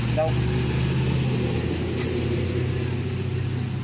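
Steady low hum of a motor vehicle's engine running near the street, easing off near the end.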